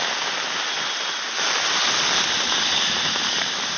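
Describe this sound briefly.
Heavy rain falling steadily onto a wet road, with vehicles passing and their tyres hissing through standing water.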